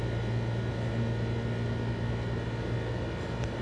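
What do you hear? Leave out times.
Steady mechanical hum: a strong low drone with several faint high whining tones above it, unchanging throughout.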